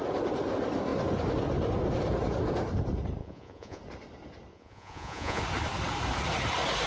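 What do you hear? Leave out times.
INKA stainless-steel New Generation passenger train running on the rails: a steady rumble with repeated wheel clicks.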